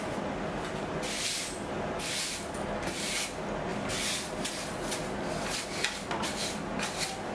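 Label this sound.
hand plane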